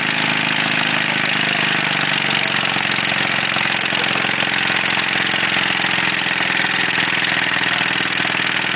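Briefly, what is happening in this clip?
Ford Taurus engine running with no oil in the pan, knocking from a failing connecting-rod bearing (rod knock).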